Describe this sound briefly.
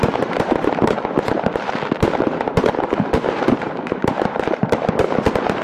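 Fireworks going off in rapid, overlapping bangs and crackles.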